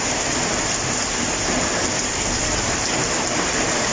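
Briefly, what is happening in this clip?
Heavy rain falling steadily on paving and foliage, an even hiss with the patter of drops.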